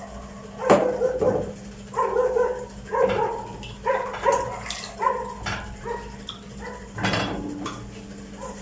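A dog barking, a series of short barks at about two a second through the middle. A sharp knock about half a second in and another near the end, a utensil struck against a pot.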